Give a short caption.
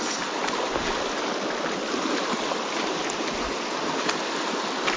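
Fast, shallow mountain stream rushing over a cobbled riffle: a steady wash of water noise.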